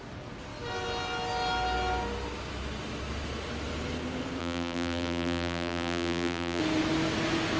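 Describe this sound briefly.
Air horn of Florida East Coast diesel freight locomotives blowing a series of blasts for a road crossing as the train approaches.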